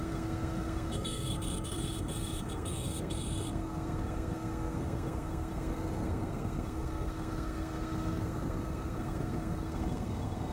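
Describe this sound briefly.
Yamaha R15 V4's single-cylinder engine running steadily at highway speed, with heavy wind rushing over the microphone.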